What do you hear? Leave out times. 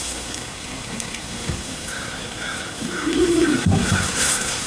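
Small steel Allen wrenches clicking and clinking as they are worked out of a plastic holder and handled.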